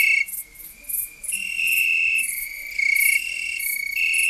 Brhlovce, Brhlovce, Slovensko - Village at night: Insects, dogs and TVs
Village at night: Insects, dogs and TVs
Recorded with LOM USI